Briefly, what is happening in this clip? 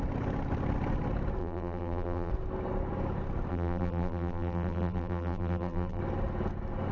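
A 2000 Harley-Davidson Sportster 883's air-cooled Evolution V-twin running through tapered mufflers with the baffles fitted while the bike is ridden along a road. The engine note steps up and down in pitch several times as the revs change.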